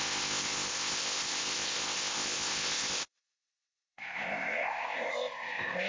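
A loud, even rushing noise cuts off sharply, followed by about a second of silence. Then a Nissan 370Z spinning donuts: its tyres squeal with a pitch that wavers up and down, and near the end its V6 engine is held at steady high revs.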